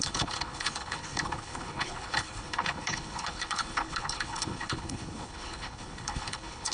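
C-clamp screw being turned by hand against a car's front brake caliper, with many irregular small clicks and ticks as it presses the caliper piston back to make room for new brake pads.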